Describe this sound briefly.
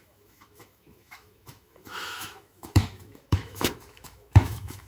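A soccer ball being kicked and bouncing on stone paving.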